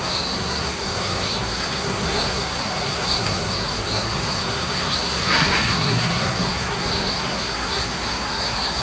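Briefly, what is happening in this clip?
Honeybees buzzing at a beehive entrance: a steady low hum as foragers fly in and out past the hive.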